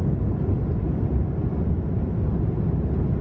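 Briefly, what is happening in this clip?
Airbus A330-300 cabin noise in flight: a steady, loud, low rush of airflow and jet engines.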